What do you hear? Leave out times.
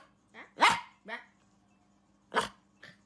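Small white curly-coated dog yapping and yelping in a string of short, high, bending calls, with a couple of sharp louder barks.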